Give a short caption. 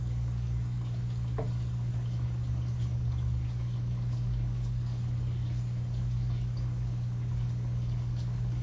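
A steady low hum under faint scratching of an alcohol marker on paper.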